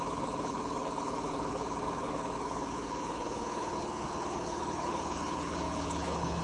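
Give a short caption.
Paul OTT S40 edge-banding machine's electric motors running: a steady machine whine made of several steady tones that comes on abruptly.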